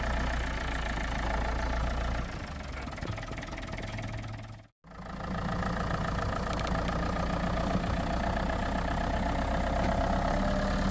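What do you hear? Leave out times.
Diesel engine of a 1981 Case 995 David Brown 58-horsepower tractor running steadily at idle.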